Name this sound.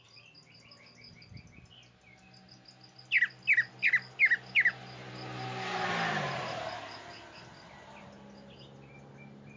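leafbird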